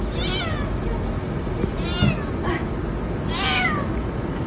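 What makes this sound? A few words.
cat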